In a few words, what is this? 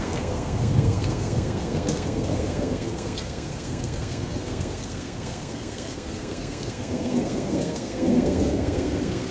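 thunderstorm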